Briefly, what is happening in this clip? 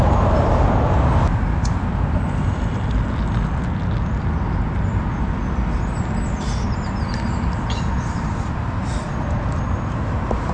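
Steady low rumble of nearby motorway traffic, with a few faint bird chirps over it.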